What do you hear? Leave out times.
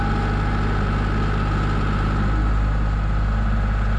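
Tractor's diesel engine running steadily at a low idle, with short higher whines coming and going a few times.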